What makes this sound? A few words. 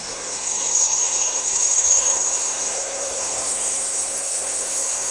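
electric motor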